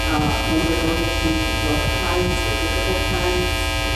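Steady electrical hum, with a faint voice speaking away from the microphone.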